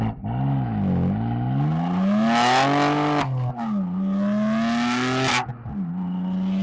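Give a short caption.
BMW M4 F82 Competition's twin-turbo inline-six exhaust under hard acceleration: a few short revs right after it starts.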